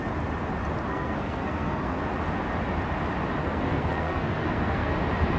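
Boeing 747's four jet engines at takeoff thrust during the takeoff roll, a steady rushing roar that slowly grows louder as the aircraft approaches.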